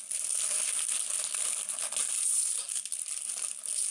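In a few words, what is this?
card pack wrapper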